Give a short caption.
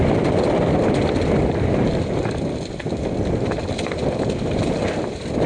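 Mountain bike riding down a rocky, leaf-covered singletrack: a steady rush of tyres rolling over stones and dry leaves, with frequent sharp knocks and rattles from the bike.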